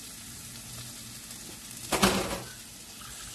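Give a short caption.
Onion and tomato wedges sizzling steadily in a little oil in a nonstick sauté pan.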